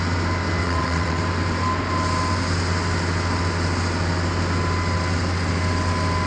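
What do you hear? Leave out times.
Hitachi ZX200 hydraulic excavator running steadily: a low diesel drone with a steady high-pitched whine over it as the machine works its boom.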